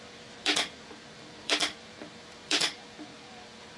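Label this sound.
nail gun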